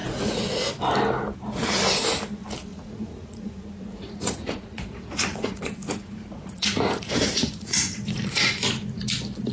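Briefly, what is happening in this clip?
Close-up eating sounds: wet chewing and lip smacks while eating pork trotter with rice by hand.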